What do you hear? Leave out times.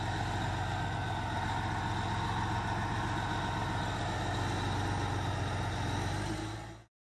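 Heavy diesel engines running steadily with a deep, even hum.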